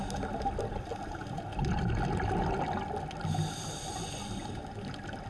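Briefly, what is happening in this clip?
Scuba diver breathing through a regulator underwater, heard from the camera.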